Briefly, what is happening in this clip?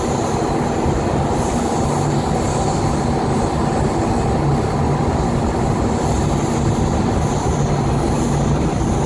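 Steady mechanical rumble with a faint low hum, unchanging throughout.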